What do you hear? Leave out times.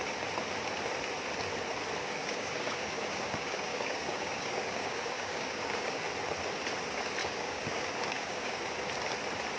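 Steady rain falling, with the rush of a fast-flowing river beneath it.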